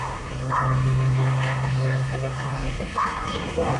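A dog yipping twice, short rising yelps, over a steady low hum.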